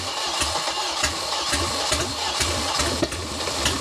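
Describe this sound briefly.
3.0-litre four-cylinder marine engine on a test stand being cranked by its starter and firing unevenly, stumbling without settling into a steady idle: a hard start on an engine that has just been given more fuel.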